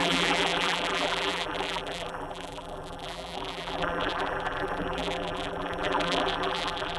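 Small waves breaking and washing up a sandy beach, the surf swelling and easing, with wind rumbling on the microphone.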